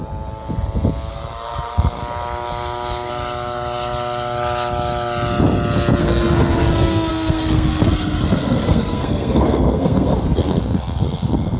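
Propeller engine of a large 110-inch scale model Kawasaki Ki-100 flying past. Its droning note rises slightly in pitch, then falls away as the plane passes, growing louder all the while. Past the middle the steady note gives way to a rougher, noisier rush.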